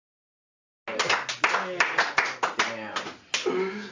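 Silence for about a second, then a small crowd clapping in scattered, uneven claps over overlapping talk, in a small room.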